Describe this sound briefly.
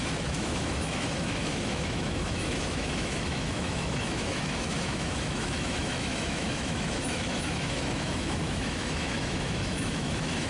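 Freight cars of a long mixed freight train rolling past close by: a steady rumble and clatter of steel wheels on the rails.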